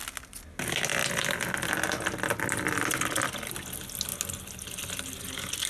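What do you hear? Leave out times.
Water poured into a plastic tub holding wired-up rusty knife parts, filling a bath for electrolytic rust removal.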